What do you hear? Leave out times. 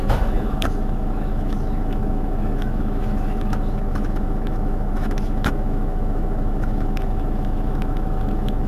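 Mercedes-Benz Citaro city bus's rear engine idling steadily while the bus stands still, with a steady whine over it. A few sharp clicks sound over the idle.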